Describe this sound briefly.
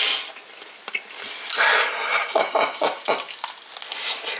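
A person eating a glazed chicken wing: irregular wet chewing and lip smacks.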